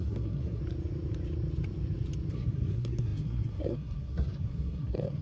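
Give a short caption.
Steady low outdoor rumble.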